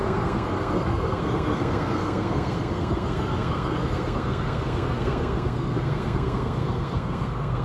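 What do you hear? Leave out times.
Steady vehicle and road noise from a car driving on snow-covered roads behind snowplow trucks, with a low rumble and hum.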